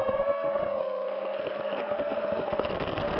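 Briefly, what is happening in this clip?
FPV racing quadcopter's electric motors and propellers whining, recorded on board.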